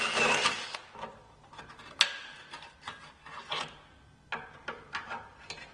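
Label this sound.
drill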